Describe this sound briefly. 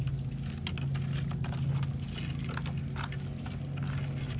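A rod poking and tamping wet cement inside a piling's snap jacket form.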